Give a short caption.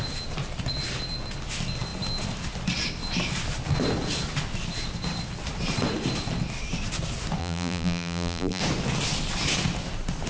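Boxing gloves thudding on gloves and bodies, and bare feet shuffling and stepping on foam mats during light sparring.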